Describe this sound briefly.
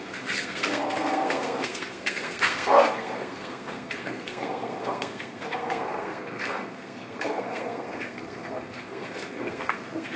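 Three-week-old puppies whimpering and squeaking in short, irregular high calls, scattered through the whole stretch, with light clicks and scratches in between.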